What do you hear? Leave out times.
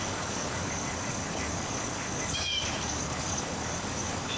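Insects trilling steadily, a fast high pulsing.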